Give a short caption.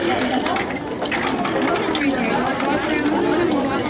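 Indistinct chatter of children and adults talking over one another, with scattered light clicks and knocks.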